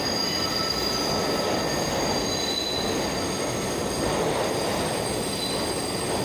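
NYC subway train rolling out of the station: a steady rumble of the cars with the steel wheels squealing in sustained high tones as they grind around the tight curve of the City Hall loop.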